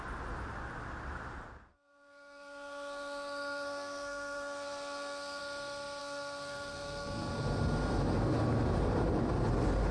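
Polybahn funicular's cable drive machinery running: a steady electric hum, with a high whine rising in pitch as it gathers speed. About two seconds from the end, low street rumble swells up.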